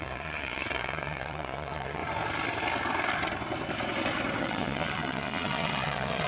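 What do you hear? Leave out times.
Helicopter flying past.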